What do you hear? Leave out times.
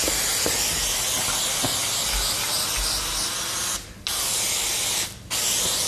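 Aerosol can of drywall texture spraying with a steady hiss.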